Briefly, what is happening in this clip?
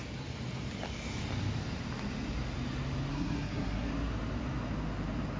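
Street traffic noise: a car engine running nearby, its hum growing gradually louder.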